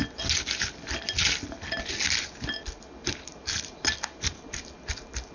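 Hands tossing salted, thinly sliced cucumber, onion and carrot in a glass bowl: irregular soft rustles of the vegetables with light clicks against the glass.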